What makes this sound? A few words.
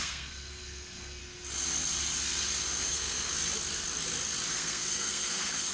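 power tool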